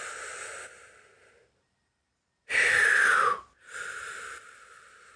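A man breathing deeply and audibly, close to the microphone, in deliberate breaths of a paced breathing exercise. A long breath fades out in the first second and a half, a short, loud, forceful breath comes about three seconds in, and another longer breath follows and tails off.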